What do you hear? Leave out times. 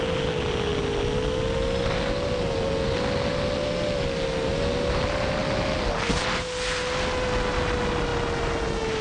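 Horizon Hobby Scimitar LRX FPV drone's electric motors and propellers whining steadily, heard from the drone's onboard camera.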